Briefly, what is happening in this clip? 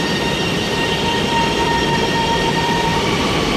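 Electric metro train of the Lahore Orange Line running along a station platform: a steady rumble of wheels on rail under an electric motor whine that rises and falls in pitch.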